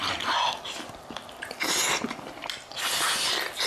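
Close-miked wet eating sounds of a man chewing and sucking meat off a cooked sheep head held in his hands, with three loud slurping bursts about a second apart over smaller wet clicks.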